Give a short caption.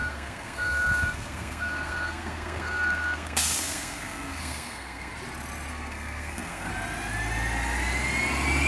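Mack LEU garbage truck with a McNeilus Curotto-Can arm.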